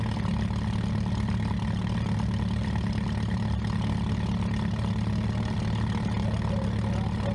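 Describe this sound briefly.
Demolition-derby compact car's engine idling steadily, heard from inside its stripped-out cabin.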